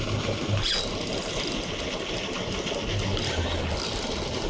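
Fishing reel being cranked in quick, even ticks over the steady rush of river water, as the angler reels against a bite on his worm rig.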